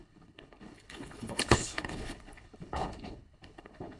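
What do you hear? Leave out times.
Clear plastic blister packaging crinkling and clicking as it is handled, in irregular crackles with a few sharper snaps.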